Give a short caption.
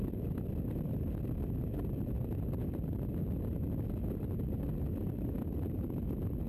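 Mazda MX-5's four-cylinder engine pulling hard at speed with the roof down, its note blended with wind buffeting the open cockpit into a loud, steady low rumble with no clear gear changes.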